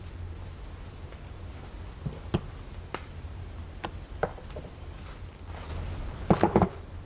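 Stones knocking against each other as they are handled and set in a dry stone wall: a few scattered single clacks, then a quick, louder run of about four near the end, over a steady low rumble.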